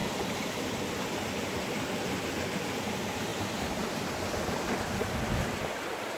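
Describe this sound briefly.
Small waterfall pouring into a rocky pool: a steady rush of falling water.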